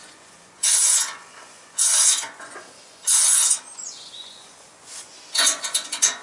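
Ratchet spanner clicking in several short bursts of strokes as it tightens the nut on a threaded-rod press, drawing a new tapered bearing race into a steering head tube. The strokes come about once a second at first, then quicker near the end.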